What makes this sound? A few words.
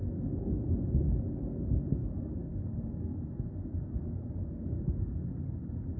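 aircraft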